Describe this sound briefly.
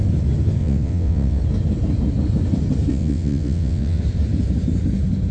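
A freight train's boxcars, tank cars and covered hoppers rolling past close by: a steady, loud rumble of steel wheels on the rails, with clacking from the wheels.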